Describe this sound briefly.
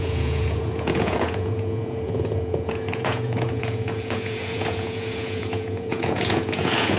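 Sugar poured from a plastic bag into a ceramic jar: the bag crinkles and rustles, with small clicks from handling and the hiss of sugar running out.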